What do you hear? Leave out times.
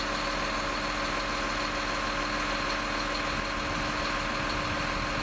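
Heavy truck diesel engine running steadily at a construction site.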